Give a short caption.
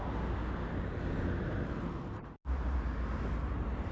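Road traffic noise, a steady rush of passing vehicles.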